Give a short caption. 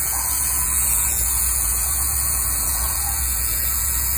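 Aerosol can of foaming carburetor cleaner spraying through its red extension straw into the carburetor throat.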